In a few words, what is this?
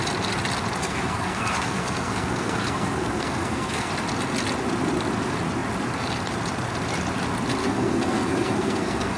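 ambient noise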